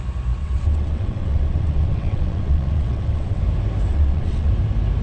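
Steady low rumble of a moving vehicle, with an even noise over it.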